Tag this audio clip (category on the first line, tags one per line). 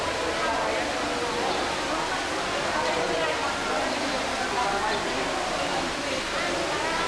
Speech > Conversation / Crowd
adults
ambience
atmosphere
birds
children
crowd
crowded
field-recording
fountain
holy
hubbub
kids
lively
men
miracle
miraculous
people
Philippines
pilgrims
reverberant
Saint-Padre-Pio
sanctuary
Santo-tomas
soundscape
voices
walla
water
white-noise
women